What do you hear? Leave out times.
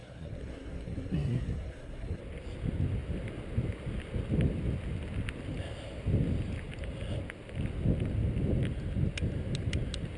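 Mountain bike descending a gravel track at speed: wind rushing over the camera's microphone and tyres rolling over gravel.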